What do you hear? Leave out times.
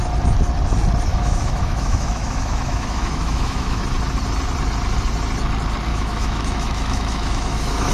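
Tata heavy truck's diesel engine running at low speed as the truck crawls down a steep, rough dirt track, with a steady low rumble.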